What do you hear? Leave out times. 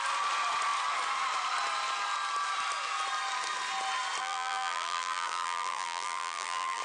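An audience applauding and cheering loudly after an a cappella performance, with whoops and shouts over the clapping.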